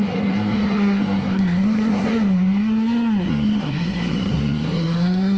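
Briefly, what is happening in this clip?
Built turbocharged Mitsubishi Evo 8 four-cylinder (4G63) heard from inside the cabin while driving through the gears on part throttle.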